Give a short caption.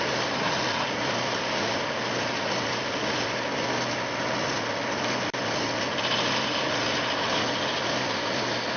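Metal lathe running steadily.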